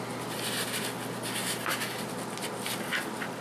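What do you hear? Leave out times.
Plastic cover pieces of a MakerBot Smart Extruder being handled and snapped onto its housing: several sharp plastic clicks scattered through.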